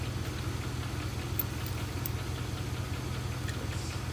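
Tractor engine idling steadily with a low, even running note, with a few faint clinks from a tow chain being handled.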